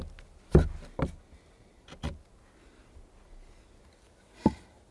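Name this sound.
hammer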